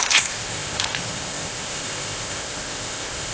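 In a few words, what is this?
rifle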